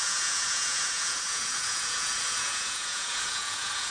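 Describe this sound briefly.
Car scissor jack handled with its crank handle: a run of light metal clicks and rattles.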